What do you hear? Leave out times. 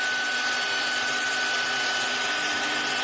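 4-axis stone CNC router running steadily: a constant spindle whine over an even hiss.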